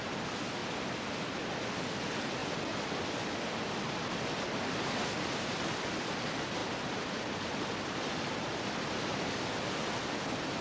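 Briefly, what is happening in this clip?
River in flood: steady rushing of fast, churning floodwater.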